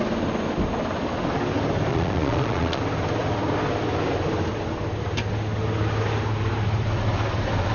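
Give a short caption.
Rescue helicopter hovering low over a boat's deck: steady, loud rotor and engine noise mixed with the rush of rotor downwash.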